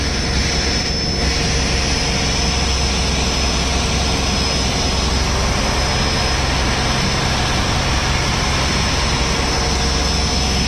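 Fishing boat's engine running steadily under way: a loud, even drone with a steady high whine over it.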